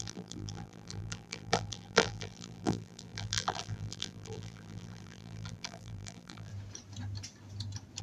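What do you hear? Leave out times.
Hand screwdriver driving screws into a wooden cot frame: a run of light, irregular clicks and ticks as the screws are tightened, with a few sharper knocks.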